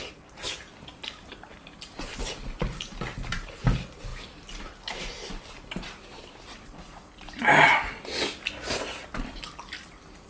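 Close-up eating sounds: wet chewing and lip-smacking with the squish of fingers mixing rice and curry on a plate, as two people eat by hand. A louder mouth noise comes about seven and a half seconds in, and a sharp click about three and a half seconds in.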